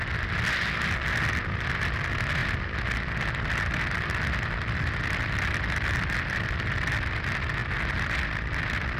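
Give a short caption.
KTM 530 EXC-R single-cylinder four-stroke motorcycle engine running steadily at cruising speed, heard from the rider's position, with wind rushing over the microphone.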